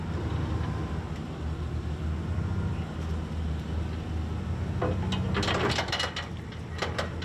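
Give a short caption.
A boat being winched or driven up onto its trailer: a steady low motor hum throughout.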